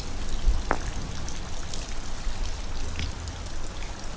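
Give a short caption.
Rain falling and dripping, over a steady low rumble.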